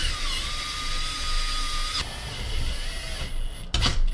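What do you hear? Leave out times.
Cordless drill turning a hole saw through a plastic tweeter bracket. The motor whines in several separate runs.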